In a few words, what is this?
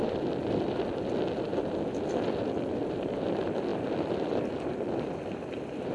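wind noise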